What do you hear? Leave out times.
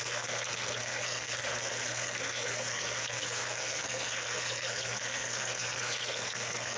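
A steady rushing hiss with an even level throughout, with faint, short, high chick peeps scattered through it now and then.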